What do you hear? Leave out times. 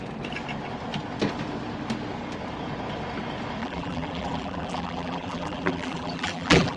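Semi truck's diesel engine running, heard from inside the cab.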